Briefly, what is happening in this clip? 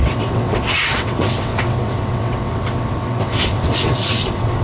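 Paperback book pages being turned and rustled in a few short, soft swishes.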